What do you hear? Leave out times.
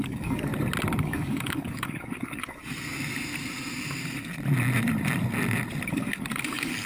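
Muffled underwater noise heard through a camera housing.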